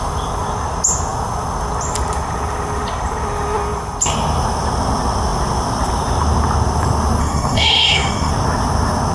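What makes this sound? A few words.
owl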